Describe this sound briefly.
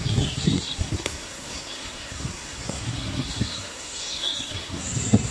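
Outdoor ambience of small birds chirping again and again.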